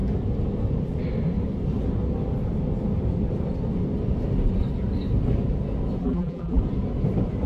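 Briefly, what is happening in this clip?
Alstom MOVIA R151 metro train running at speed, heard from inside the car: a steady rumble of wheels on rail, with faint steady whines from the SiC-VVVF traction drive.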